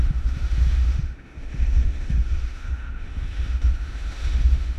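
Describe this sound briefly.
Downhill skiing heard from a helmet camera.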